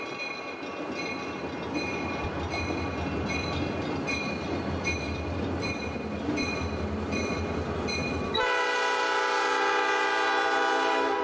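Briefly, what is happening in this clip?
Diesel freight locomotive passing.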